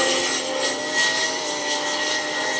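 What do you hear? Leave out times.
Heavy diesel machinery working: an engine holds a steady low note.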